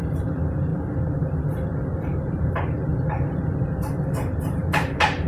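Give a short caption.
Light clicks and taps from handling roasted bell peppers in a plastic bowl over a steady low hum.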